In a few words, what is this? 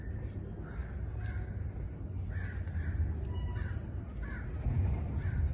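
crow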